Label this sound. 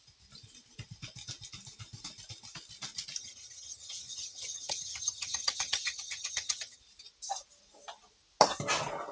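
utensil scraping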